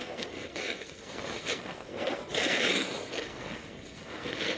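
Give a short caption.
Snowboard scraping and hissing over packed snow, in repeated surges as the board's edge bites on each turn.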